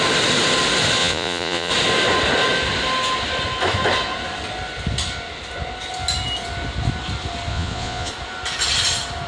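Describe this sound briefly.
Kintetsu electric train at the station.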